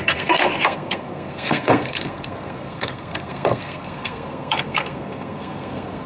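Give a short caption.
Clicks and knocks of cables and parts being handled.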